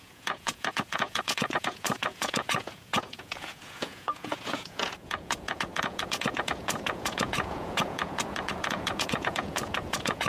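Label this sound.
hatchet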